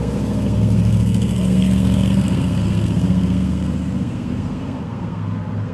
Canyon Park, Boulder, CO, USA - Roadside Chillin